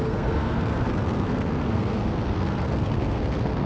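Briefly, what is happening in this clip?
Cosworth V8 engine of a historic AGS Formula 1 car running at speed, heard from on board. Its pitch climbs and falls as it is driven through the lap.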